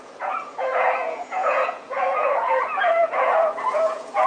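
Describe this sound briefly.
A pack of rabbit hounds baying on a rabbit's trail: many dogs' voices giving short, rapid, overlapping barks and bawls without a break.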